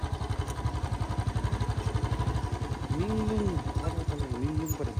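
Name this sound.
engine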